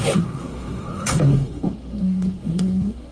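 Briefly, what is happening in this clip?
Stepper motors of a V1 Engineering CNC router driving the gantry on fast rapid moves. A steady whine runs as the carriage traverses.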